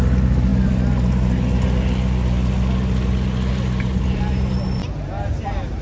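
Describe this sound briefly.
Supercar V8 engines running at low speed among a crowd.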